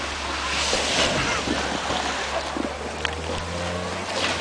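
Water rushing and splashing on a half-pipe waterslide as a rider on an inflatable tube slides down and up the wall, swelling about half a second in and again near the end, with wind rumbling on the microphone.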